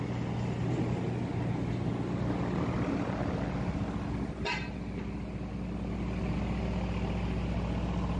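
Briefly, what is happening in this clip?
Steady low hum of engine-room machinery running.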